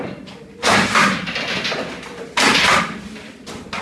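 Plastic PEX heating pipe being handled off its coil, scraping and rustling against itself and the foil-faced floor insulation: two swishing scrapes, about a second in and again near three seconds.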